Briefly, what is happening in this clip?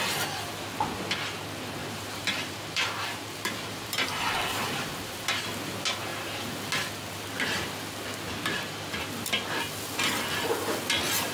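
Eggs sizzling as they are scrambled in large black pans, a metal spatula scraping and clacking against the pan in irregular strokes, over a steady low hum.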